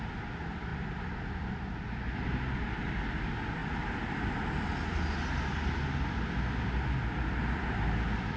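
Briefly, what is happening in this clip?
Steady noise of heavy traffic on a wide city avenue.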